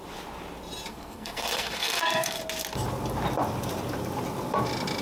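Kitchen clatter of metal cookware: the oven rack being pushed in and the oven shut on a cast-iron Dutch oven, with a short metallic ring, then a wooden spoon stirring in a stainless steel pot and knocking sharply against it twice.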